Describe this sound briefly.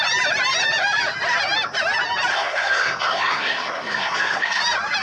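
A flock of black skimmers calling: many short calls, each rising and falling in pitch, overlapping without a break.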